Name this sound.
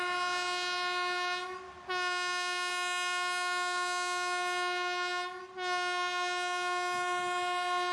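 train horn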